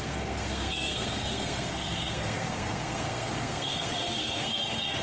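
Street traffic: a vehicle engine running close by with a steady low rumble, and high-pitched horn toots about a second in, at about two seconds, and again from about four seconds for just over a second.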